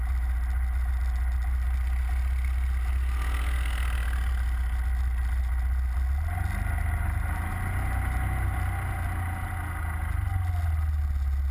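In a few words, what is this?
ATV engine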